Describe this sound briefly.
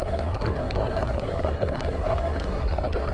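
Steady, loud wind rumble on a bicycle's handlebar camera microphone while riding, with road traffic running underneath.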